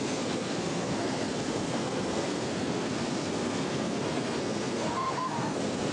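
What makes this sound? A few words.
river rapid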